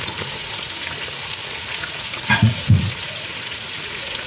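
Onions and meat sizzling steadily in hot oil in a metal pot, a fine crackling hiss. Two knocks against the pot sound a little past halfway.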